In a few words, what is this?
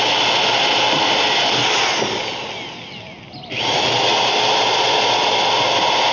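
drill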